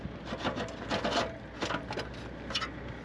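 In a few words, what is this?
knocks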